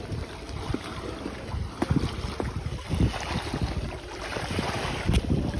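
Wind buffeting the phone's microphone in uneven gusts, with a few louder low thumps.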